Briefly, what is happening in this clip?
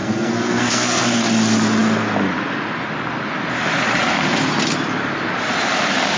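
Road traffic.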